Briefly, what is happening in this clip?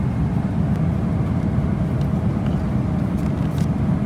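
Steady, loud cabin drone inside a Boeing 747-400 airliner, with scattered faint clicks and rustles of paper and magazine pages being handled and turned.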